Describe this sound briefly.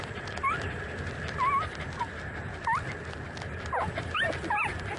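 Month-old puppies whimpering while suckling at their mother's teats: about eight short, high squeaks, some rising and one wavering.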